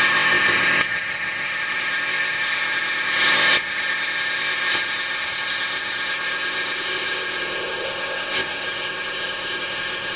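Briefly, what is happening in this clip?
Abrasive blast cabinet running as a rusty hand-plane part is blasted: a steady buzzing hum, louder in a few stretches.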